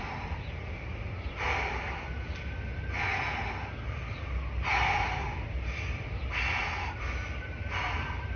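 A man breathing hard and rhythmically while sitting in cold plunge water: five forceful breaths, evenly spaced about every second and a half, over a steady low rumble.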